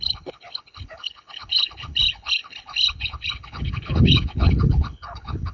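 Chukar partridge calling: a fast, unbroken run of short, high clucking notes, with a low rumble around three and a half seconds in.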